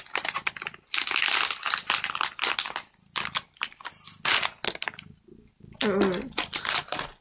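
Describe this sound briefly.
Foil cat-treat bags crinkling and rustling in irregular bursts as a cat noses and paws at them.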